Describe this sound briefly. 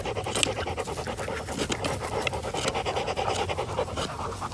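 A dog panting in stretches, with small sharp clicks and scrapes from a knife shaving dry wood.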